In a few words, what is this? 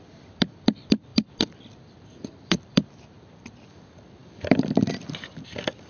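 chisel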